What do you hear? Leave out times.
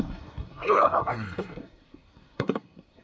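Catfish being landed and handled in a kayak.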